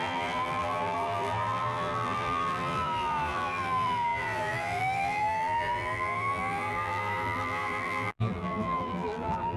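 Police motorcycle sirens wailing, two or more overlapping wails sliding slowly up and down in pitch. The sound drops out suddenly about eight seconds in, then the wailing goes on fainter.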